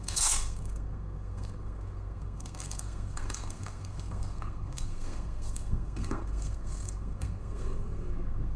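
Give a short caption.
Hands handling trading cards in clear plastic sleeves and top loaders.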